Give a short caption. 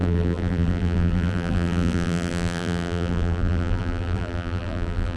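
City road traffic passing close.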